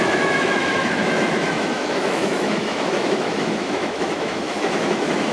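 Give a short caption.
JR Freight EF210 electric locomotive and a long container freight train crossing a steel girder bridge.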